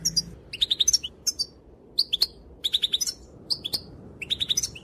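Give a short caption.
Female European goldfinch calling.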